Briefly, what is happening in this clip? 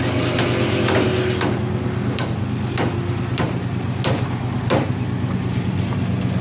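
A truck engine runs steadily while a tow-truck boom lifts a cab in a sling.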